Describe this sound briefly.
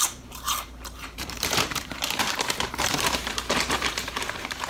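Close-miked chewing and crunching of a barbecue pulled-pork sandwich with coleslaw.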